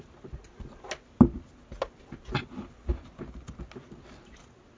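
Plastic clicks and knocks from a personal blender's cup being lifted off the motor base and its blade base twisted off, with one sharper knock about one and a half seconds in.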